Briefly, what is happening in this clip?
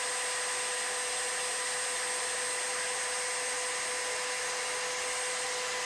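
Bench belt sander running loud and steady.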